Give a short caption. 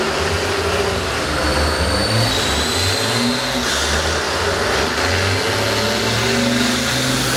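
Several school bus engines running and revving, their pitch rising and falling as the buses drive about on the derby track.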